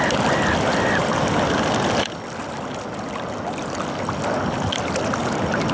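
River water washing and lapping on the Thames foreshore, a steady rushing that drops abruptly in level about two seconds in.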